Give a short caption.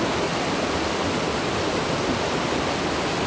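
Mountain river rushing, a steady, even roar of fast-flowing water.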